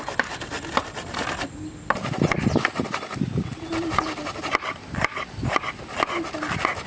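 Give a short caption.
Kitchen knife chopping vegetables on a wooden cutting board.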